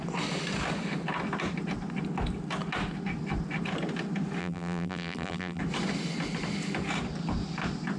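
Small scattered clicks, taps and rustles of a SATA data cable being handled and worked into place inside a steel PC case, with two sharper clicks about one and two and a half seconds in, over a steady low hum.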